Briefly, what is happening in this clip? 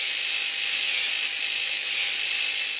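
Small electric motor switched on from a PC's parallel port, running with a high-pitched whine.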